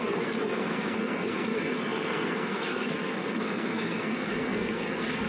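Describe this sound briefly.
Preethi Iconic table-top wet grinder running, its motor spinning the steel drum against the stone rollers as they grind soaked urad dal into idli batter. A steady mechanical whir with a few faint clicks.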